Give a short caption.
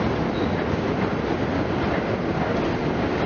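A New York City subway train running on the rails: a steady, loud rumble of wheels on track.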